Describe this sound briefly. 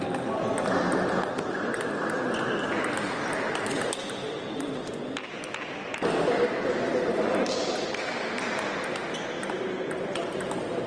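Table tennis ball clicking off paddles and the table in quick back-and-forth rallies, with more clicks from neighbouring tables, over a steady babble of many voices.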